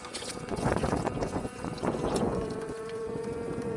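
Splashes and knocks from people wading in shallow lake water beside a floatplane's floats and handling a mooring rope, with wind on the microphone. About halfway through, a steady humming tone with a clear pitch comes in and holds.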